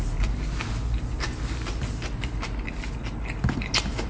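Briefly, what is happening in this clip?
A person chewing a mouthful of a steak burrito bowl with the mouth closed: a steady run of small wet mouth clicks and smacks.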